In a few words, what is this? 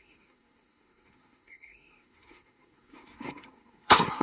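shotgun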